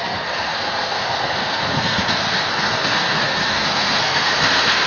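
Freight train of tank cars rolling past: a steady rush and rumble of steel wheels on rail, getting a little louder about two seconds in.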